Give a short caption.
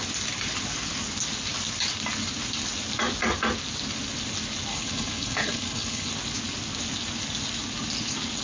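Pumpkin pieces sizzling in hot oil in a pan while being stirred.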